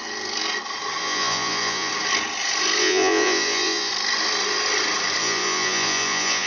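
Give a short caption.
Easy Wood Tools carbide-tipped rougher cutting into a spinning kiln-dried cherry bowl blank on a wood lathe, taking material off quickly in roughing cuts.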